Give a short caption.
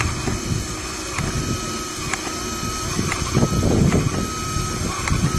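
Portable safflower picking machine running.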